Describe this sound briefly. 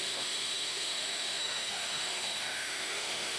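Electric hand mixer running steadily at full speed, its twin whisk beaters whipping eggs and sugar in a bowl, with a steady motor whine.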